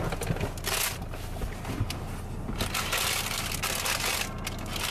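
A paper wrapper rustling and crinkling in irregular bursts as it is handled in someone's hands, over a low steady hum.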